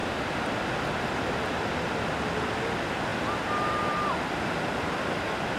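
Ocean surf washing onto a beach, a steady wash of wave noise. About halfway through, a short faint tone holds for about a second, then drops away.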